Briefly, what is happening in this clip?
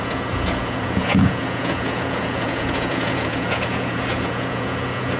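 Steady hum of a running desktop PC.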